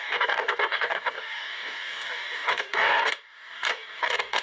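Realistic Navaho TRC-457 CB base station's speaker giving a steady hiss of receiver noise with the volume turned up, broken by three short spells of louder crackling. No signal comes through: the set is on a dummy load and only its own noise is heard.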